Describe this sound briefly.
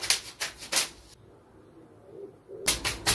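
Bubble wrap popping.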